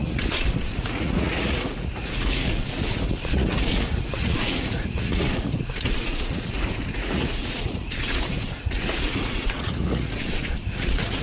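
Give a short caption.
Full-suspension mountain bike riding a slushy pump track: tyres hissing over wet ground, wind buffeting the action camera's microphone in uneven gusts, and scattered knocks and rattles from the bike over the rollers.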